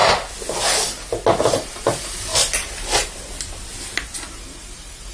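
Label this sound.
pliers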